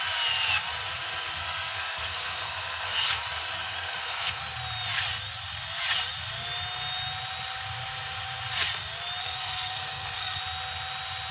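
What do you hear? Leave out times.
Cordless drill spinning a long steel rod while a grey piece of stone held in pliers grinds against it, shedding grit. The motor's whine dips in pitch each time the piece is pressed on and sinks slowly overall.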